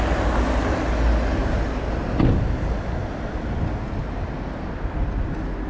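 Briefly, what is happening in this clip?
Outdoor street ambience.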